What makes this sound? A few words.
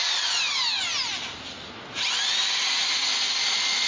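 electric drill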